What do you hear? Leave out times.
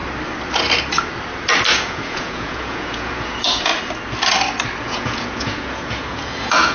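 Irregular clicks and taps of small metal and plastic parts on a Janome Memory Craft 5200 sewing machine as the presser foot is unclipped and a walking foot is fitted onto the presser bar.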